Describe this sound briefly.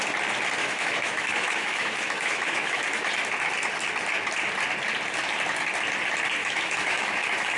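Audience applauding.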